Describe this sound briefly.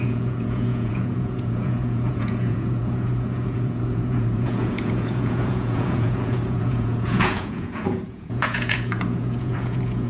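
A metal fork clinking and scraping against a glass jar as banana pepper rings are forked out.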